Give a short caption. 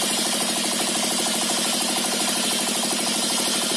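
Single-cylinder dompeng diesel engine running steadily with a rapid, even beat, driving a homemade table circular sawmill.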